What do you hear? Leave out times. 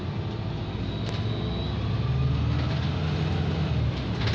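On board a Volvo B7RLE bus under way: the rear-mounted seven-litre six-cylinder diesel drones steadily, swelling and easing several times as the bus accelerates and backs off, with occasional rattles and clicks from the body and fittings.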